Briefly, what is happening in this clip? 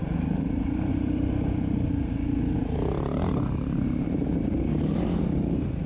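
Dirt bike engine running steadily along a trail.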